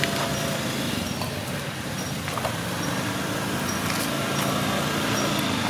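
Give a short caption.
A motor vehicle engine running steadily in the background: an even, unbroken hum.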